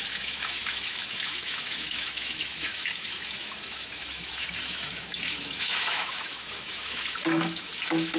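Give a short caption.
Water trickling and dripping, a steady hiss with scattered small drips and ticks.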